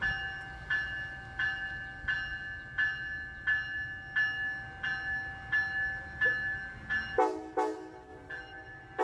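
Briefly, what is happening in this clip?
Amtrak Siemens ACS-64 electric locomotive and its train passing at speed, a loud rumble with a falling pitch.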